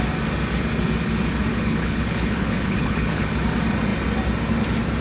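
Steady low engine hum with one faint knock near the end: a cleaver striking a wooden chopping block.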